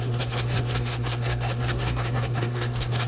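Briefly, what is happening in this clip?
Spice shaker shaken over raw meat in a glass bowl.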